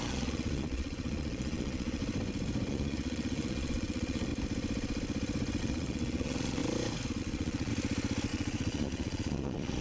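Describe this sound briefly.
Dirt bike engine running on a trail ride, its pitch repeatedly rising and falling with the throttle.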